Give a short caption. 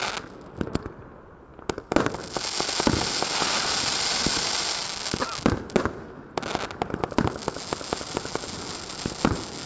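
A 100-shot, 20 mm consumer firework cake firing: an irregular rapid string of sharp pops and bangs with dense crackling.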